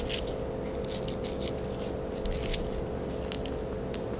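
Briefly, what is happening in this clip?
Kitchen knife cutting an unripe green mango into small pieces on a wooden cutting board: a few scattered cuts and taps of the blade, over a steady faint hum.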